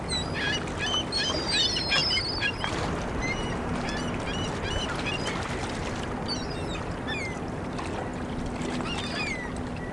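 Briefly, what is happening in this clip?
Waterbirds calling on and off over a river.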